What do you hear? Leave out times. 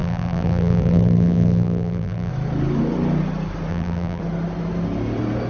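A big truck's engine running as it manoeuvres.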